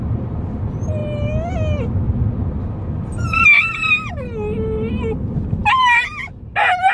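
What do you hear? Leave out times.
Young male Magyar Vizsla whining and howling in a string of short, high cries that mostly slide down in pitch. The cries come in runs.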